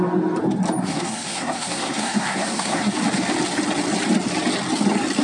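Crushing machine running: a steady hum, then about a second in a harsh, dense grinding noise takes over and carries on.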